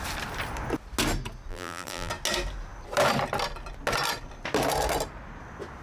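Cookware being set out on a wooden table: a run of clatters and knocks from a metal pot, strainer and a plastic tub over about four seconds.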